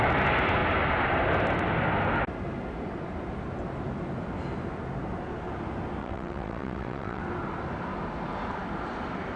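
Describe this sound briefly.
Boeing 767-300F freighter's jet engines running loud during its landing rollout.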